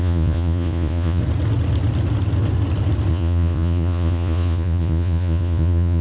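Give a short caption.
Pulling vehicle's engine running steadily.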